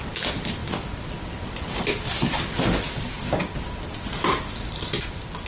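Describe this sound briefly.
Utility knife slitting the packing tape on a cardboard shipping box, giving irregular sharp scrapes and crackles of tape and cardboard.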